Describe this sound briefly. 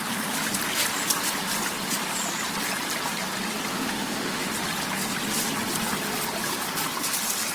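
Shallow stream trickling steadily, with uneven splashing from dogs wading through the water.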